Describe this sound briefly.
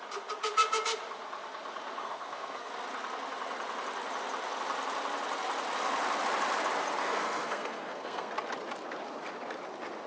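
Two-foot gauge colliery train of small coal tubs passing close, its wheels clattering over the rail joints.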